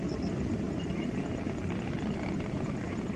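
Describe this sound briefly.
Distant, steady rumble of an Airbus A321-211's CFM56 jet engines as the airliner taxis and lines up on the runway.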